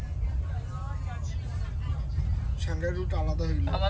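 Steady low rumble of a bus's engine and tyres, heard from inside the moving bus on a highway. A voice starts talking over it near the end.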